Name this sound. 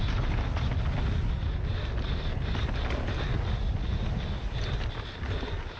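mountain bike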